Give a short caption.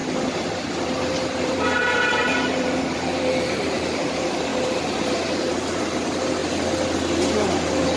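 Busy street traffic: a steady wash of passing motorbike and car engines.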